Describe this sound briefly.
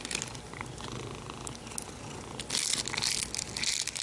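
A domestic cat purring steadily while it chews and licks a plastic bag.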